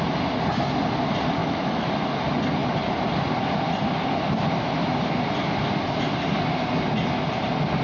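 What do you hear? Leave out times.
Moskva-2020 metro train running at speed, heard from inside the car: a steady rumble of wheels on rail and running gear.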